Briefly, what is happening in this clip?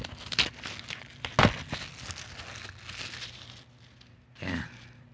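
Plastic shrink-wrap being slit and torn off a Blu-ray case, crinkling, with many sharp clicks and snaps as the plastic case is handled and opened.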